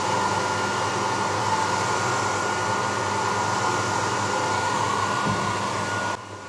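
Handheld hair dryer running steadily at medium speed, its air blowing through a kitchen colander held over the nozzle as a makeshift diffuser, with a steady whine over the rush of air. It cuts off suddenly near the end.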